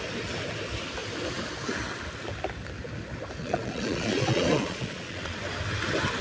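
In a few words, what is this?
surf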